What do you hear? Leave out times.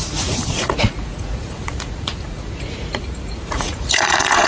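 Spring water from a pipe in the ground dripping and trickling into a bottle.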